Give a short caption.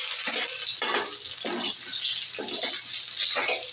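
Garlic, onion and bell pepper sizzling in hot oil in a metal wok, with a metal spoon scraping and clinking against the pan many times as they are stirred.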